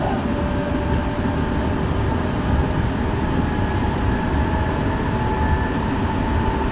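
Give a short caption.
Meitetsu electric train running on the rails, heard from inside the train: a steady rumble of wheels and track noise.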